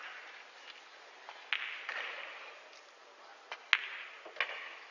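A pool shot: a sharp click of the cue tip striking the cue ball, then a second click about two thirds of a second later as the cue ball hits the object ball and pots it.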